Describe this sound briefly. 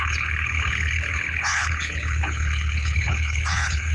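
Outdoor rural ambience.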